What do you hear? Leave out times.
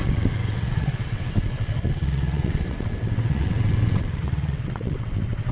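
Yamaha MT-03 motorcycle with an Arrow Pro-Race exhaust running at low speed in low revs.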